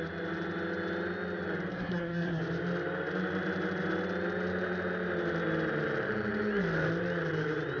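Quadcopter's brushless motors and propellers whining, heard from its onboard camera, several pitches wavering together as the throttle changes. The pitch drops near the end and then picks back up, over a steady rushing noise.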